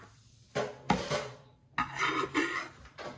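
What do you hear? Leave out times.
Kitchen utensils and dishes clinking and scraping: an irregular series of short knocks and rustling scrapes while food is handled.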